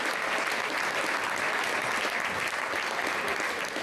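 Audience of dinner guests applauding: a steady, dense run of many hand claps.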